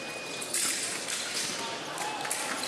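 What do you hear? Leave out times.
Busy fencing hall during a foil bout: fencers' feet stamping and shoes squeaking on the piste, with sharp clicks of blades, over overlapping voices echoing in a large hall.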